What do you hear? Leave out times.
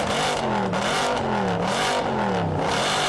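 Mercedes-AMG sedan's exhaust as the engine is revved over and over while parked.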